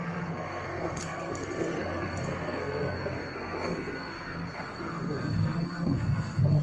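A front loader's engine running steadily close by, a low rumble with a thin, steady high whine over it.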